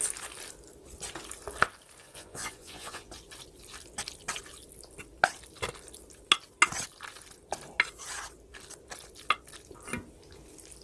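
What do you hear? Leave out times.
Close-miked eating sounds of sauce-coated spicy stir-fried noodles: irregular wet, sticky clicks and squelches, a few of them sharper and louder.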